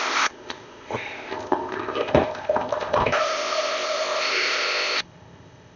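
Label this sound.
carpet cleaner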